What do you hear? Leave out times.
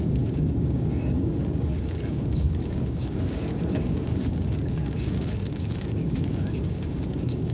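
Steady tyre and engine rumble heard inside a car's cabin at highway speed on a wet road, with rain spattering on the windshield.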